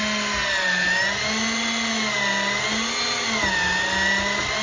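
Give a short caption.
Electric fishing reel motor winding in line under load.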